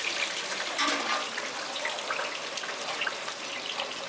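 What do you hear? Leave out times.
Fish sizzling on a hot grill.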